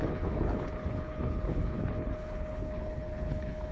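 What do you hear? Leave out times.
Wind buffeting the microphone of a camera riding along on a moving electric off-road skateboard.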